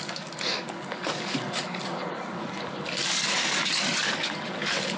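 Light rustling and clattering of smashed CRT television parts being handled as circuit boards are pulled from the broken plastic casing. There is a small clink about a second in, and the rustling rises for a second or so past the halfway point.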